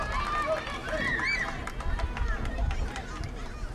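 People's voices calling out across an outdoor soccer field, clearest in the first second and a half, with scattered faint clicks and a low rumble.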